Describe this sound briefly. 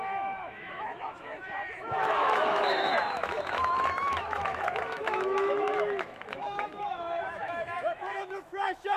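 Voices shouting and calling out across a football pitch.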